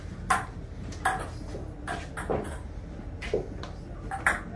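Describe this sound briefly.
Table tennis rally.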